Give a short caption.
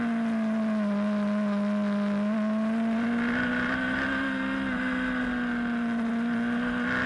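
Race motorcycle's engine under way at speed, its pitch swinging down and up several times as the rider brakes for corners and accelerates out, with wind rush over the microphone.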